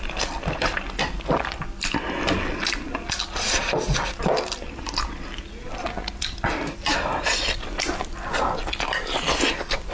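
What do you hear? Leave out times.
Close-miked eating of braised pork knuckle: chewing with frequent short clicks from the mouth and from chopsticks against the dish.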